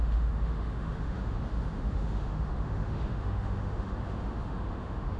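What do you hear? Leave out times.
Road traffic on a city street.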